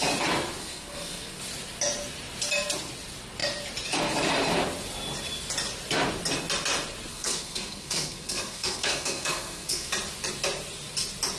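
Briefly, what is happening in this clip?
Metal spatula scraping and clinking against a wok: a few longer scrapes.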